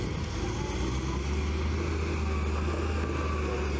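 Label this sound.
truck engine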